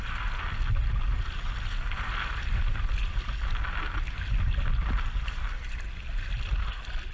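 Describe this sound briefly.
Wind buffeting the action camera's microphone, with water splashing and lapping as a kayak paddle dips in strokes beside an inflatable kayak.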